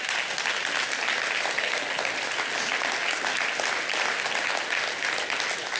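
A congregation applauding: many hands clapping together, dying away near the end.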